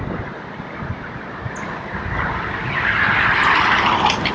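A car passing close by, its tyre and road noise swelling to a peak near the end and then dropping away, over wind rushing on the microphone.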